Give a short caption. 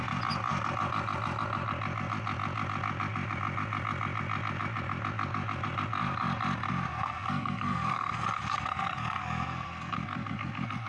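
Kisan Kraft KK-IC-406D diesel power weeder running steadily while its tilling blades work the soil between crop rows to cut out weeds.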